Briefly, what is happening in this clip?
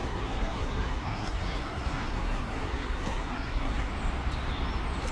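Footsteps walking on a road surface, with small birds chirping faintly in short high calls over a steady low rumble.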